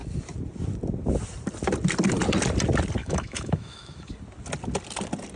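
Handling noise: a run of knocks and rustles as a landing net holding a carp is moved about in a small boat, densest about one and a half to three seconds in.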